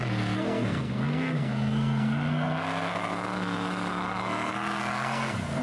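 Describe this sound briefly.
Mega mud truck engine revving hard, its pitch climbing and dropping again and again as the truck drives with its tires spinning and roosting dirt.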